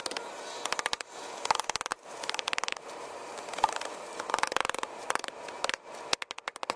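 Wooden board tapped and pressed onto cardboard over wet clay dirt to pack it down: irregular bursts of quick sharp clicks and scrapes, about one burst a second.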